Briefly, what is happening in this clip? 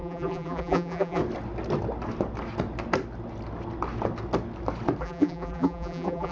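A dog pawing and splashing water in a shallow plastic kiddie pool: irregular splashes and sloshing, over a steady low hum.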